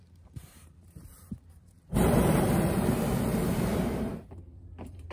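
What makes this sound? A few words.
balloon burner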